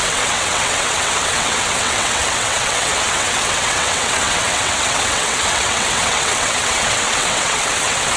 a modern fountain in the shopping zone - spraying water rings
soundmap d - social ambiences and topographic field recordings
Stuttgart, Germany, 19 June, 18:21